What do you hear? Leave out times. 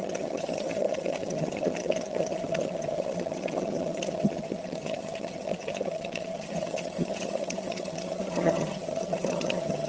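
Underwater ambience: a steady hiss with a constant crackle of small sharp clicks, a few louder ones scattered through.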